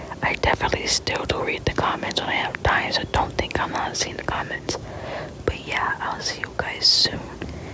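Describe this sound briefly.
Close-miked whispered talk with many short clicks scattered through it.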